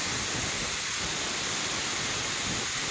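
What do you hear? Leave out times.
Waterfall.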